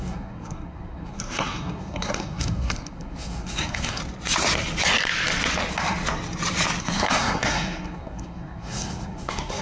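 Paper cards and a folded leaflet being handled and shuffled: short rustles with scattered sharp taps, busier a little past the middle and again about three-quarters through.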